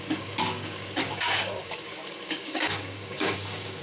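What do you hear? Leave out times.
A flat steel spatula scraping and clinking against a steel kadai in about seven short strokes, over the steady sizzle of onion-tomato masala frying in oil.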